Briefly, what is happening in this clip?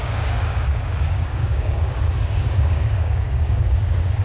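Airliner engine noise on approach to land: a continuous rushing roar.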